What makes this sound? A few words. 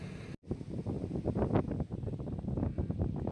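wind noise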